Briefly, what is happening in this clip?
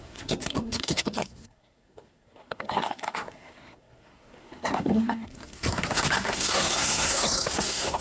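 Car tyre rolling over and crushing objects on asphalt, in a run of separate short episodes: cracks, crunches and snapping, with two longer stretches of steady rushing noise.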